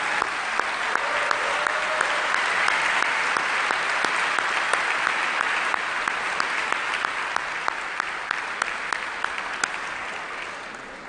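Audience applause, with one person clapping right at the lectern microphones: sharp, loud claps at about three a second over the crowd's clapping. The crowd's applause swells at the start and fades out near the end.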